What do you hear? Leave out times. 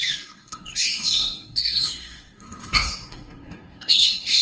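Peach-faced lovebirds calling in runs of short, sharp, high-pitched chirps.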